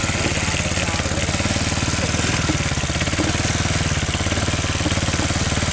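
Engine of a small miner's tractor running steadily under way, a fast, even chug.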